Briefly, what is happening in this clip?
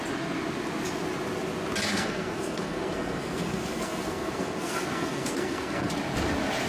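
Metal baking pan being slid onto an oven rack.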